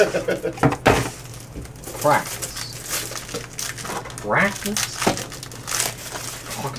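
Foil trading-card pack wrapper being torn open and crinkled by hand, with sharp loud rips about half a second in, then scattered crinkling as the cards come out. Faint voices in the background.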